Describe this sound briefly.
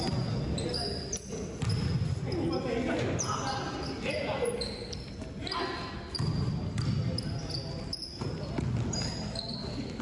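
A basketball bouncing on an indoor court floor during play, with the squeak of sneakers, echoing in a large gym. Players call out and laugh over it.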